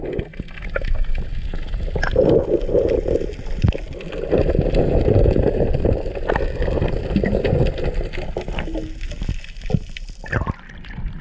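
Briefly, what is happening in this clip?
Water gurgling and sloshing around a camera that dips in and out of the water as a snorkeler dives at pilings for sea urchins.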